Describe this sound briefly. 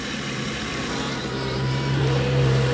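Electric motors of a toy RC excavator whining as its arm and bucket move, the pitch shifting as motions start and stop.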